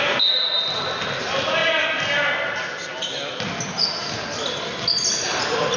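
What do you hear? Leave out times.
Basketball bouncing on a hardwood gym floor during play, with players' and spectators' voices echoing in the large hall.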